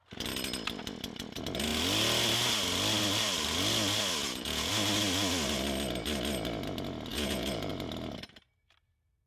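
Poulan Pro PR4218 chainsaw's 42cc two-stroke engine running unloaded, the bar held out of the wood: it runs lower for a second or so, then is revved hard, its pitch rising and falling again and again as the throttle is worked. The sound cuts off abruptly near the end.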